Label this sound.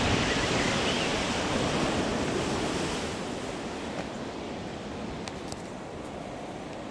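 wind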